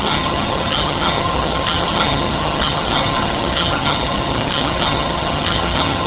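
Steady running noise inside a moving commuter train coach, with a sharp tick repeating evenly about once a second.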